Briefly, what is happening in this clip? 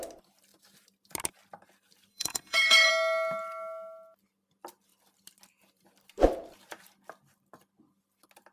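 Hands working lamb pieces through a wet spice marinade in a metal pot: soft wet squelches and scattered knocks against the pot, with a few sharper knocks.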